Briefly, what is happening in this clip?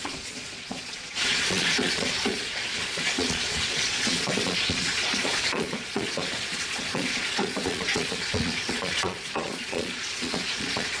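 Stone pestle grinding and crushing chillies and tomatoes in a stone mortar: rough, dense scraping and crushing strokes under a steady hiss for the first two-thirds. After a sudden drop, quieter, irregular knocks and taps of stone on stone follow.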